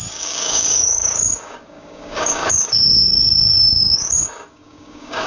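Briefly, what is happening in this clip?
A 10 mm lip-and-spur (brad point) drill bit screeching as it bores into spinning laburnum on a wood lathe, fed from the tailstock.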